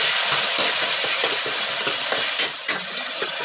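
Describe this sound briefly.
Chopped tomatoes sizzling in hot oil with browned onion, garlic and ginger in a kadai, while a metal spatula scrapes and knocks against the pan in scattered strokes.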